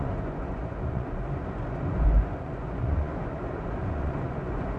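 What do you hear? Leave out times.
Torrential rain beating on a car's roof and windshield in a thunderstorm with strong winds, heard from inside the car as a steady rushing hiss.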